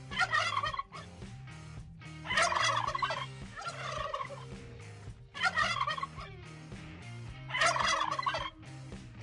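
Turkey gobbling: a male's rapid, rattling gobble call given four times, a couple of seconds apart.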